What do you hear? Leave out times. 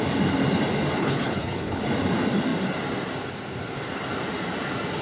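Japanese level-crossing warning bells ringing while Keisei electric trains pass, the wheels clattering over the rail joints.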